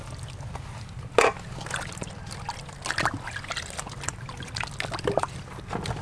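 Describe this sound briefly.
Water sloshing and splashing in a large metal basin as chunks of bitter melon are handled and dropped in, with small knife scrapes as they are cored. The sounds come irregularly.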